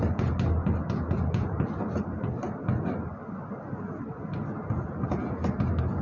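Chalk writing on a blackboard: a run of short taps and scratches as letters are written, thinning out a little after about three seconds.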